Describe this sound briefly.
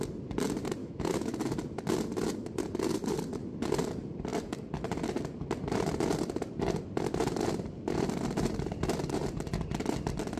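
Daylight fireworks going off in a rapid, unbroken barrage.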